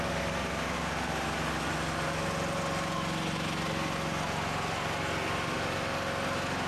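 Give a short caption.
A small engine running steadily at an even pitch, over a steady hiss.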